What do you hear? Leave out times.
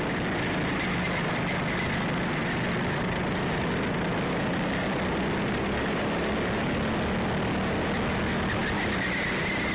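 Racing kart engine heard from onboard, running hard and continuously at near full throttle, loud and overloaded, under a dense rush of noise.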